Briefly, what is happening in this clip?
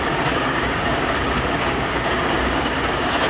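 Rain falling steadily on a small greenhouse, an even rushing noise with a few sharper taps of single drops.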